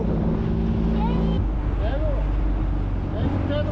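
A boat's motor running with a steady hum that cuts off suddenly about one and a half seconds in, leaving a low rumble, with wind on the microphone and short shouted calls from a man.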